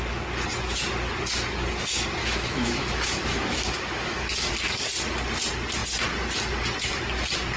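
Rustling and rubbing of a cleaning cloth and wipes on a wooden desk, with scattered light clicks and knocks as things are handled, over a steady low hum.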